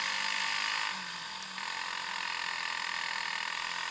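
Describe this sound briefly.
Racing kart engines running hard, heard from a camera on the kart, with a high buzzing whine and hiss.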